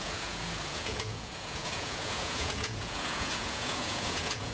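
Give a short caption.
ITRA BVM Compacta 7522 film overwrapping and shrink-packaging machine running: a steady mechanical hum and hiss.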